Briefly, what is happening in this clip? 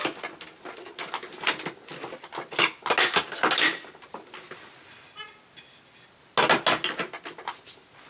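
Dry crumbly debris being handled and spread by hand over carpet. First come sharp rattling clicks.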